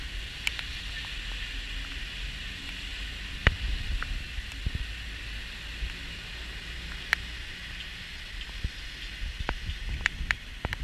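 Wind buffeting a moving camera's microphone as a fluttering low rumble, over a steady hiss, with scattered sharp clicks and knocks at irregular times.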